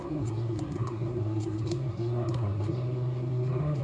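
Kittens crunching and chewing shrimp shells: irregular sharp crackly clicks. Underneath are a steady low hum and a low rumble that grows about half a second in.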